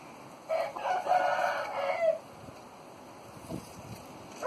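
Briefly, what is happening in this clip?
Roosters crowing.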